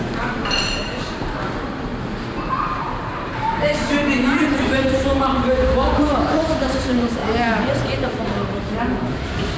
monheim, rathaus center, besucher + einkaufswagen
nachmittags in der einkaufspassage rathaus center, passanten, jugendliche, eine lange reihe von einkaufwagen
soundmap nrw:
social ambiences, topographic fieldrecordings